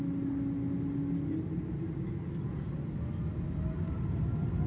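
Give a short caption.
Boeing 777-200's Pratt & Whitney PW4000-series turbofans spooling up for takeoff, heard from the cabin over the wing.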